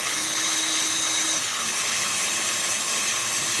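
Electric power drill running steadily as a 7/64-inch twist bit slowly reams a pilot hole into a plastic spray-paint cap. The motor whine steps up in pitch just after the start and sags about two seconds in.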